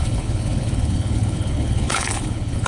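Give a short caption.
Car tyre crushing blocks of ice with fruit frozen inside.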